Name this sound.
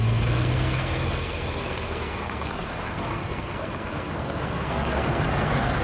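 car engine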